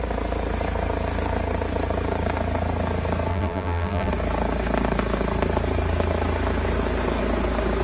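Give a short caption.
Eurocopter EC135 rescue helicopter approaching to land.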